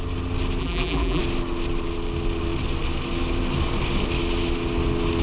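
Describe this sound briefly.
Ferrari F430's 4.3-litre V8 running at a steady cruise under a rush of wind and road noise.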